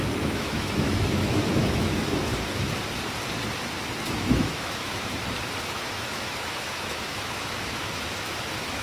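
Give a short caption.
Steady rain falling.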